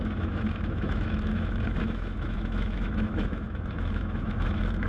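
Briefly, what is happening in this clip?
Cessna 182's engine and propeller heard from inside the cockpit, running steadily while the plane rolls over a grass strip.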